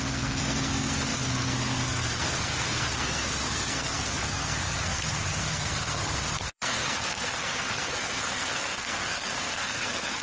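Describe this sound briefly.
Steady rain falling on the street, lawn and porch roof.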